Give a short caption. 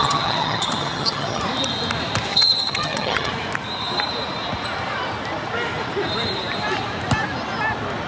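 Basketball game sounds in a large hall: a basketball bouncing on the hardwood court, short high squeaks of sneakers, and steady chatter of spectators and players.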